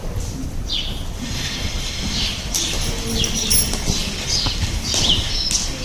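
Small birds chirping again and again in short calls, over the soft footfalls of a horse trotting on sand.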